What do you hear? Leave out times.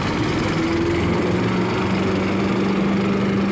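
Vanguard 13 hp petrol engine of a Terra-Vac Colt paddock vacuum running steadily, driving the suction through the wander hose.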